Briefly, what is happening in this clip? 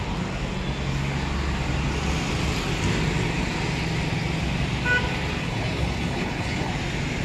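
Busy road traffic with a steady rumble of passing cars, trucks and motorbikes.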